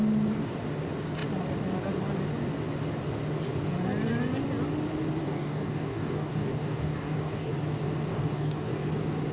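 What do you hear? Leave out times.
Jet airliner's engines idling, heard inside the cabin as a steady hum with a constant low drone while the aircraft holds on the runway before take-off.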